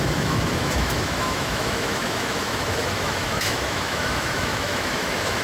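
Steady hiss of rain in a thunderstorm, with a low rumble dying away in the first second and a single sharp tick about three and a half seconds in.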